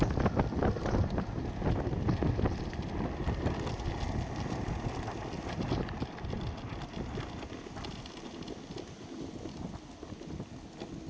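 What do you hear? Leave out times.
Wind buffeting the microphone over the rumble of a homemade electric go-kart's tyres rolling along a paved path.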